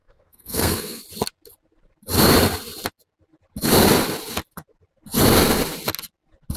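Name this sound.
kinetic sand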